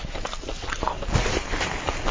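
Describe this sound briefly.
Close-miked chewing and biting of spicy marinated raw shrimp: a run of irregular crunches and crackles.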